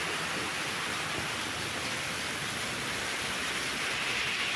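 Heavy rain pouring down in a steady hiss, which grows slightly louder about four seconds in.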